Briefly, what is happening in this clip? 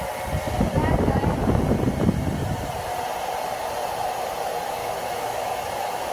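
Handheld hair dryer running steadily on its low setting, blowing air with a steady whine over a rush of air.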